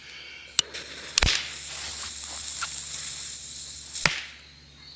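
Two firecrackers lodged in a pumpkin go off about three seconds apart, each a sharp bang, with the hiss of a burning fuse between them.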